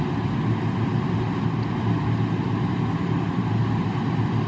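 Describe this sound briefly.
Steady low rumble of a running vehicle engine, even in level, with no rises or breaks.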